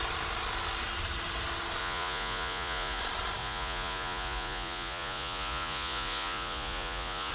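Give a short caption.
Stihl HSA 100 cordless battery hedge trimmer running, its reciprocating blades cutting through a dense hedge.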